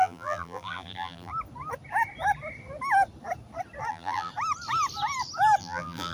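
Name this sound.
puppy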